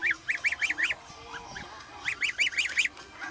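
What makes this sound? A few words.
gosling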